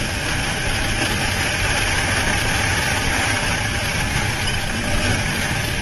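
ATV engine running steadily as the quad rides along a rough dirt trail, its rumble mixed with trail and wind noise on the mounted camera.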